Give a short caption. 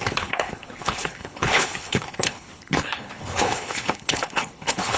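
Hands kneading raw quail with turmeric, ginger paste, salt and lemon juice on a steel plate: a run of irregular squelches and clicks as the meat is mixed.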